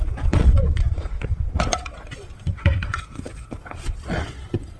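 A few sharp, irregular clinks and knocks of hard objects being handled, the loudest right at the start.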